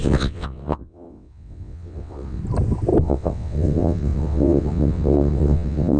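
Water heard through a camera submerged in a fish tub. There are a few sharp knocks as it goes in, then muffled, low gurgling and sloshing.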